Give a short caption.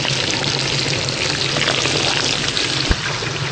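Food frying in hot fat, a steady sizzle with fine crackles throughout.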